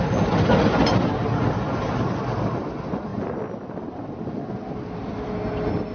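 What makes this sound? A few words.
diesel locomotive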